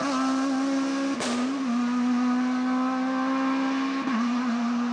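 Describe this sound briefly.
Renault Clio S1600 rally car's 1.6-litre four-cylinder engine revving hard, its pitch rising and falling through gear changes and lifts as it drives a tarmac stage.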